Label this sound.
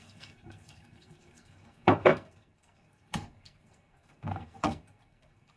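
cleaver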